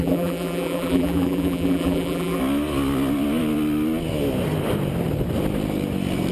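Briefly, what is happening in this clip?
Yamaha YZ250F single-cylinder four-stroke motocross engine revving hard, close up. Its pitch climbs and drops again and again as the throttle is opened and rolled off and the gears change around the track.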